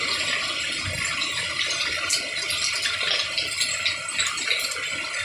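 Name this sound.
rain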